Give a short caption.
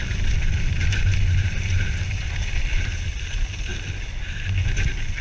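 Mountain bike descending a dirt and gravel forest trail at speed, heard from a camera on the rider: steady wind rumble on the microphone and tyre roll, with scattered knocks and rattles from the bike over the rough ground.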